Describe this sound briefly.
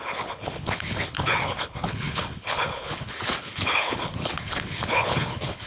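A trail runner's footsteps on a dirt path.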